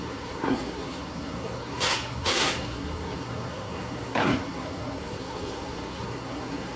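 Large ash extension table being slid along its runners: a light knock about half a second in, two short sliding sounds a little later, then a louder knock about four and a half seconds in, over a steady shop hum.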